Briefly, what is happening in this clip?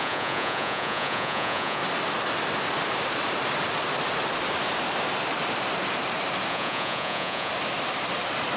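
Waterfall rushing over rocks close by: a loud, steady roar of churning white water.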